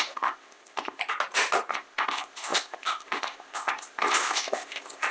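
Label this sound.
blind bag packaging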